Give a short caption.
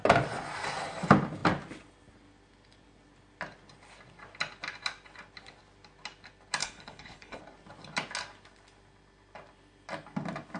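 Screwdriver driving in the screws that fix the stand to the back of a Samsung JU6800 TV.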